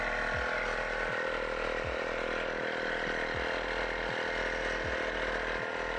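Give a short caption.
Woscher 801 12V portable tyre inflator switched on and running steadily, its compressor pumping air into a partly deflated car tyre as the pressure climbs.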